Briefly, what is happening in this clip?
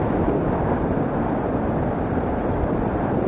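Loud, steady wind rush buffeting the microphone of a camera moving fast downhill on an open road.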